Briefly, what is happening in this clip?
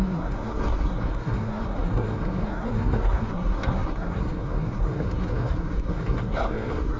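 A vehicle driving down a gravel road in first gear.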